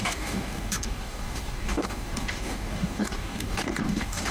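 Scattered light clicks and taps of hardware being handled as a CPU cooler is tightened down onto a motherboard: a handful of short, sharp ticks, the clearest about two seconds in and around four seconds.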